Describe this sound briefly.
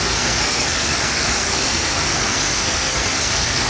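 Steady rush of a garden waterfall: an even, unbroken hiss of falling water.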